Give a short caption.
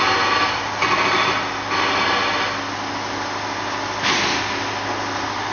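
An engine running steadily at idle with a constant low hum.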